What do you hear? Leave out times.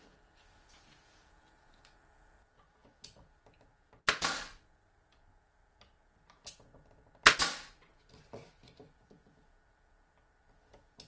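Nail gun firing nails into plywood joints.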